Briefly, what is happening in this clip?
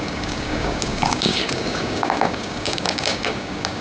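Thin metal tool prying and scraping at a stuck power LED in its hard plastic front-panel housing: a run of sharp plastic clicks and short scratchy scrapes.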